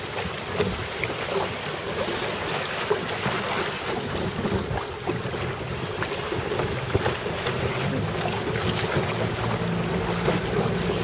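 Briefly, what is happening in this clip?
Wind buffeting the microphone over choppy open water, with water lapping and small scattered ticks.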